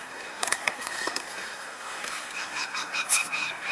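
A bird calling in a fast series of short, high calls, about four a second, starting about two seconds in. A few knocks sound under a second in.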